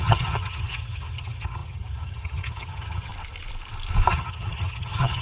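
Dog scooter rolling over a rough trail, its wheels rumbling steadily, with three sharp knocks and rattles as it hits bumps.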